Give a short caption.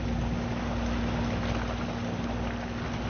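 Newport 30 sailboat's inboard engine running steadily under way, a constant hum over a low rumble.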